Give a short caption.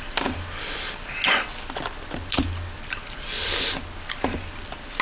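Close-miked eating: chewing and mouth sounds, with sharp clicks from a metal fork working in a foil tray of spaghetti and a couple of short hissy bursts.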